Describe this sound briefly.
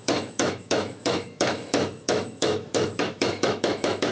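Hammer tapping a new bearing into a riding-mower deck spindle housing.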